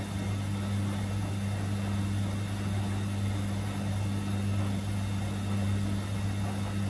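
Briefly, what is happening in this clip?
Samsung and Gorenje front-loading washing machines running side by side on bulky loads: drums tumbling the wet laundry and suds over a steady low hum.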